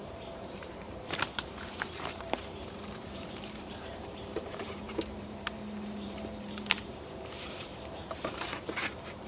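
Rustling of grass and dry brush with irregular sharp clicks and crackles as a person crouches and moves about in the vegetation, over a faint steady low hum.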